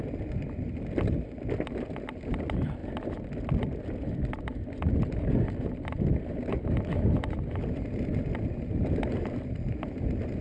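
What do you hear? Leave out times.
Mountain bike ridden over rough dirt singletrack: a steady rumble of tyres on the trail, with frequent knocks and rattles from the bike over bumps and wind buffeting the microphone.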